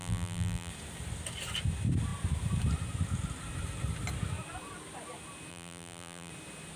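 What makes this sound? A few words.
rooster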